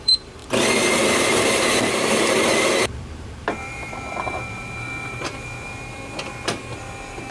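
Miele CM6310 bean-to-cup coffee machine starting an espresso. A short touchscreen beep comes first. Then the built-in grinder runs loudly for about two and a half seconds, followed by a quieter steady motor whine with a few clicks as the brewing unit works.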